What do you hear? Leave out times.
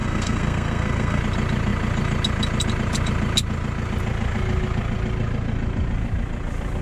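Case IH Farmall 75 C tractor's diesel engine idling steadily.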